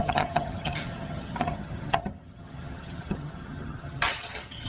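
Small plastic clicks and rattles as a Ford Taurus headlamp bulb socket and its wiring connector are handled, with a run of clicks in the first two seconds and a brief rustle about four seconds in.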